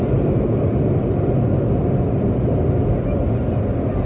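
Automatic car wash working on the car, heard from inside the closed cabin: a loud, steady, low noise without breaks.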